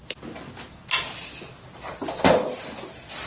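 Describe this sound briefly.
A utensil stirring flour and water in a mixing bowl to make dumpling dough: scraping and swishing against the bowl.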